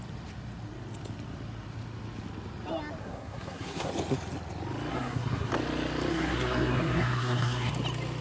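A child splashing into shallow muddy water about four seconds in, then water sloshing as he wades. From about five seconds a steady engine hum grows louder under the splashing.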